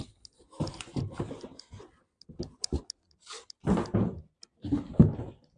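A cardboard boot box being slid out of its cardboard shipping carton and handled on a desk: irregular knocks, thumps and scraping of cardboard, the loudest thump about four and a half seconds in.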